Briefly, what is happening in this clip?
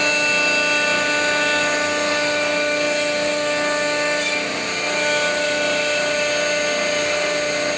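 CNC router spindle running at a steady high whine while its bit cuts a profile into a block of wood, with the hiss and rasp of chips being thrown into the brush dust shoe.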